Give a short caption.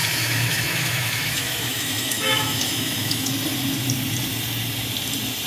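Pakoras frying in hot oil.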